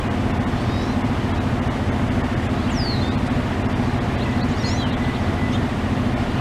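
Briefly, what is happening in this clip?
Steady low mechanical hum with a background hiss, and four brief high chirps from a bird, each falling quickly in pitch.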